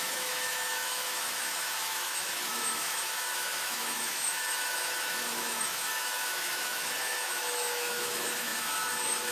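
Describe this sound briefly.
Handheld electric sander running steadily on wooden floorboards: a motor whine over the hiss of abrasive on wood.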